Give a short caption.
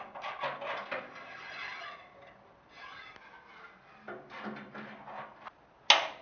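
Metal parts being handled and fitted.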